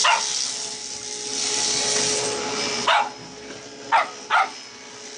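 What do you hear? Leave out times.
Vacuum cleaner running with a steady drone while a dog barks at it over and over, in short sharp barks, singly and in quick pairs and triples.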